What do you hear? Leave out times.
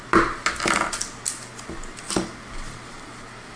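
Trading cards in clear plastic sleeves and holders being handled on a tabletop.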